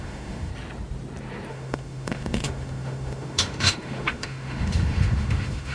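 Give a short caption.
Small kit screws and metal parts being handled against an aluminium frame plate: scattered clicks and clinks with light rubbing and scraping.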